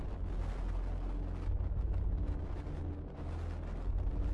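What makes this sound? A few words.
wind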